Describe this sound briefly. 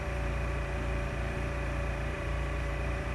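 Road traffic noise.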